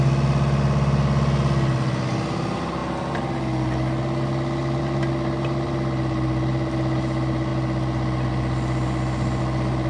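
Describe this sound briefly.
Caterpillar 304E mini excavator's diesel engine running steadily while the machine digs and swings its bucket.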